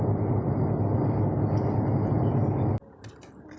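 Steady road and engine noise inside a vehicle driving at highway speed. It cuts off suddenly about two and a half seconds in, leaving a much quieter outdoor background.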